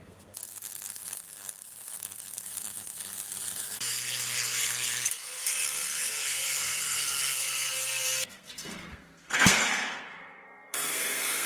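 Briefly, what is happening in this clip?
A run of metalworking sounds. First comes faint clicking of a small wrench on a grease fitting.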